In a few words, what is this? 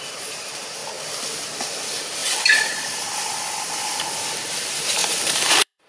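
animal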